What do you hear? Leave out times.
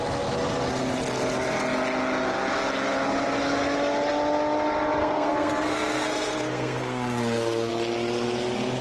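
Chrysler Viper GTS-R racing car's V10 engine on track, pitch climbing and dropping as it changes gear through the corners.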